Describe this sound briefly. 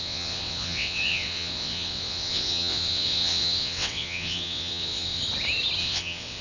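Insects keeping up a steady, high-pitched chorus, with small birds chirping over it. Now and then comes a sharp click of garden scissors snipping through cherry tomato stems.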